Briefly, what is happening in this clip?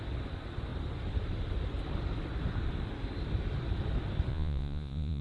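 Boeing 777-300ER's twin GE90 turbofans at takeoff thrust: a loud, steady, deep rumble through the takeoff roll and rotation.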